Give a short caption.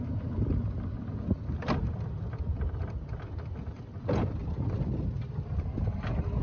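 Western Model 300 electric golf cart (42-volt system) driving, with a steady low rumble of tyres and wind on the microphone.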